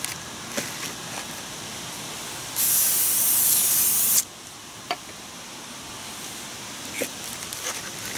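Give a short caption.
Aerosol brake cleaner hissing as it is sprayed onto a new brake rotor.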